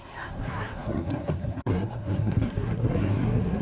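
Wind rumbling on the camera microphone, with people's voices in the first second or so; after a brief dropout a little before the midpoint, mostly the wind rumble.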